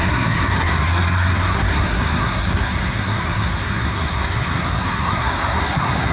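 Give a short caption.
A distant engine drone, low and steady.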